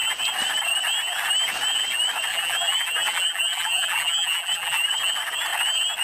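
Dense breeding chorus of wood frogs, many males giving short clucking calls that overlap into a constant din. A higher, rapidly repeating call runs steadily through it.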